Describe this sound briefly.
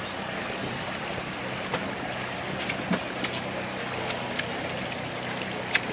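A small boat underway: water washing along the hull and wind on the microphone, over a steady low hum from the boat's motor, with a few faint clicks.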